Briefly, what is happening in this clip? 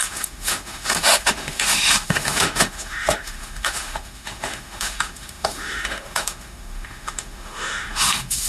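Thin plastic bottle crinkling and crackling in irregular clicks as hands press sprouted onion sets into holes cut in its sides.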